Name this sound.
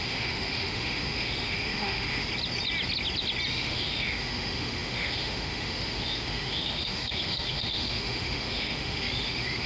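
birds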